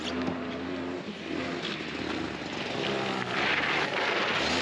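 Go-kart engine running, growing louder from about three and a half seconds in as a kart drives past close by.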